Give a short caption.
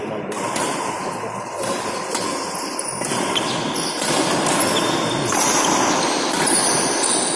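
Badminton rally: rackets striking a shuttlecock back and forth with sharp hits echoing in a large indoor hall.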